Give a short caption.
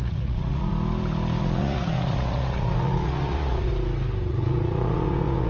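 Polaris RZR side-by-side's engine running under load through mud, its pitch rising and falling several times as the throttle is worked.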